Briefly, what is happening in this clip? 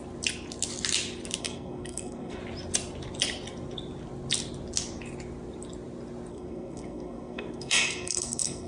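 Close-up eating sounds of seafood.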